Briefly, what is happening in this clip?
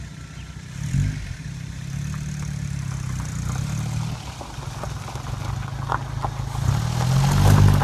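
MG TF sports car's exhaust through a new muffler: the engine idles.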